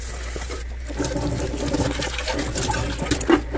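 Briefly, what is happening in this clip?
Kitchen tap running into a stainless steel sink while dishes are washed by hand, with water splashing and pots and cups knocking against each other.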